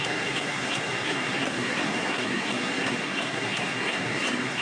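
Standard Horizon paper folding machine running as printed sheets feed through, a steady mechanical whir with regular sharp clicks about three a second.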